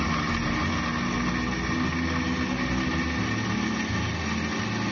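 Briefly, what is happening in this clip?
Electric mixer grinder running steadily as it grinds cumin seeds and cardamom in its small jar.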